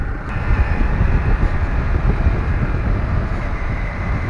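Yamaha MT15's single-cylinder engine running under way, with heavy wind rumble on the microphone. The sound grows louder about half a second in.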